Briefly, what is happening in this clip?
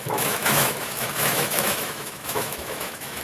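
Plastic wrapping rustling and crinkling as a floor-standing speaker tower is pulled out of it.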